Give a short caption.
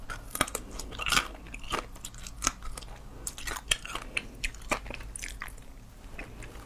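Close-miked biting and chewing of spicy whole shrimp, the shells crunching and cracking in many short sharp clicks.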